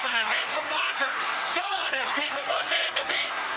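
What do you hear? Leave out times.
Football stadium crowd cheering and shouting on old NFL broadcast audio, many voices at once over a dense roar.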